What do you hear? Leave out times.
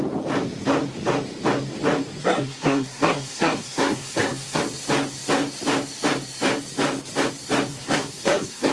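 Small 1860s open-cab steam tank locomotive working along the line, its exhaust chuffing.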